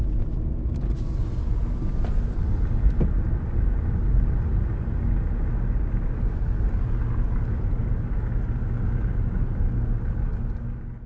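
A steady deep rumbling noise, fading out near the end.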